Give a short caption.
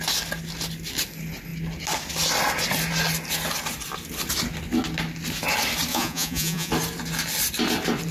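Small plastic clicks and scrapes as hands work the clips out of a Tesla Model 3/Y steering column shroud.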